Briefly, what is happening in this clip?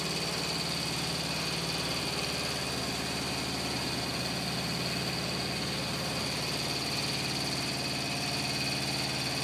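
Automatic carpet washing machine.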